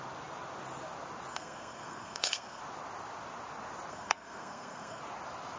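Sharp clicks from a handheld camera being handled: a light one about one and a half seconds in, a louder double click about two and a half seconds in, and another a little after four seconds. A steady outdoor hiss runs underneath.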